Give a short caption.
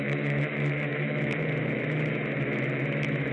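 Y6 hexacopter's electric motors and propellers running in flight, heard from the onboard camera as a steady, loud buzz whose pitch wavers slightly as the motors adjust speed.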